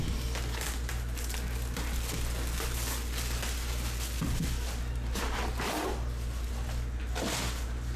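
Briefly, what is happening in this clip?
A cardboard shipping case being opened and its boxes handled: scattered knocks and thunks with a few short scraping rustles of cardboard, over a steady low hum.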